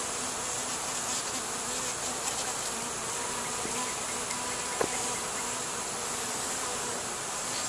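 Honeybees buzzing over the frames of an opened hive, a faint, steady hum. A single faint click about four and a half seconds in.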